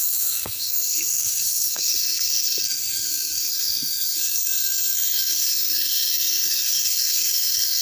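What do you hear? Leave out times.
Small toy quadcopter's propellers and motors whining high and steady as it hovers.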